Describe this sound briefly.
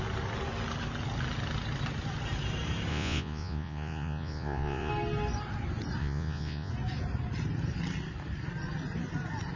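Street traffic: motorcycle and car engines running in a steady low rumble.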